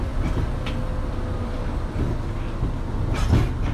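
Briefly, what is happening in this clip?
JR West 117 series electric train running, its MT54D traction motors whining in several steady tones that sink slowly in pitch as it slows. Over a low rumble, the wheels click over rail joints a few times.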